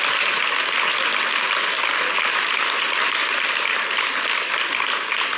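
Church congregation applauding: many hands clapping together, starting to die down near the end.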